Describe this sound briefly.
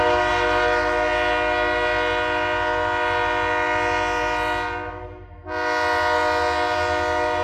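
Lake State Railway EMD GP40-2 diesel locomotive blowing its multi-note air horn in three long blasts, with short breaks between them, as it sounds for a grade crossing, over the low rumble of the diesel engines.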